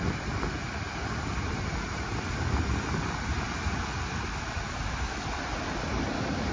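Surf washing on a sandy beach, with wind buffeting the microphone in uneven gusts.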